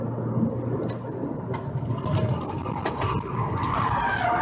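Steady road and engine noise of a car driving at freeway speed, heard from inside the car. Over the second half, a faint wavering sound rises above the rumble.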